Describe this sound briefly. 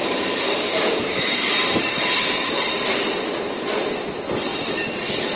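Wheels of a slowly moving SBB double-deck passenger train squealing, several high steady tones that waver and come and go over a low rolling rumble.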